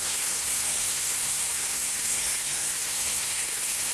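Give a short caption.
Cold milk sizzling in a hot non-stick pan of roasted grated coconut, a loud steady hiss that starts suddenly as the milk hits the pan.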